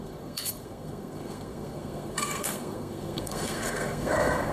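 Metal spoon and fork clinking against a ceramic plate while a portion of baked polenta is served: a few sharp clinks, the loudest pair with a brief ring about two and a half seconds in.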